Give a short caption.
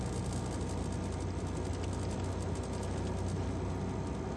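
2002 MCI D4000 coach's Detroit Diesel Series 60 diesel engine running, heard from on board the bus.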